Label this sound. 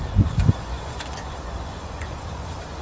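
goldfinch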